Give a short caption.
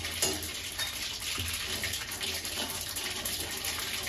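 Hot oil and ghee sizzling steadily in a steel kadai as mustard seeds and urad dal fry for a tempering, with a metal ladle stirring and scraping the pan.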